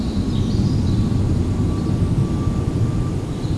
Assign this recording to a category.
Soundscapes > Nature